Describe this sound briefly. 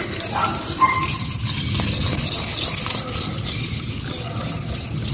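Fine 1000-grit sandpaper rubbed by hand along the metal lip of a car wheel rim in quick, even back-and-forth strokes: a steady, gritty hiss as the rim is smoothed to a fine finish.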